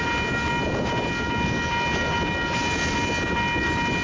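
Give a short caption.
Long freight train of covered hopper cars rolling steadily past, wheels rumbling on the rails, with a steady high-pitched tone of several pitches held over it.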